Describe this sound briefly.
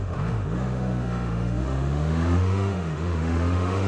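Motorcycle engine with a freshly cleaned carburetor accelerating hard through the gears. The revs climb and drop back with each shift.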